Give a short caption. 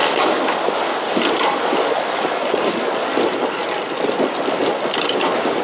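Wind rushing over a helmet-mounted action camera, mixed with road and traffic noise, while riding a road bike along a highway. The rush swells and eases, and several sharp clicks or knocks come through it.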